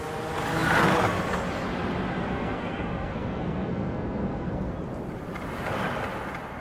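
City traffic ambience: a steady rush of street noise with two passing swells, one about a second in and a second near six seconds, fading down toward the end.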